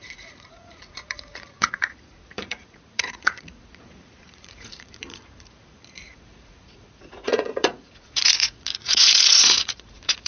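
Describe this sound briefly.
Hands squeezing and working soft squishy stress toys, a pineapple-shaped squishy and a yellow mesh stress ball.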